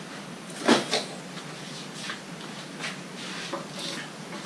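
A stripped-down truck wiring harness being gathered up and lifted off a workbench: scattered clicks and knocks of its plastic connectors and wires against the table, the sharpest about a second in and another near the end.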